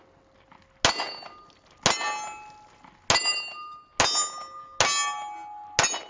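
Six shots from a Sig Sauer P320 XCompact 9mm pistol, about one a second, each followed by the ringing clang of a steel plate target being hit.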